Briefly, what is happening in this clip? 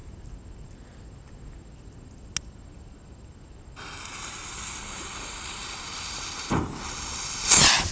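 Firework rocket lit.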